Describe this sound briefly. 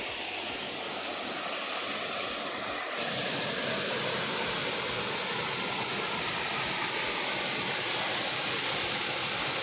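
Small waterfall splashing into its plunge pool.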